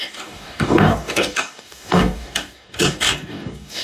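A bedroom door is pushed to and bangs against its frame three times, the first two knocks the loudest, without latching: the door no longer closes properly.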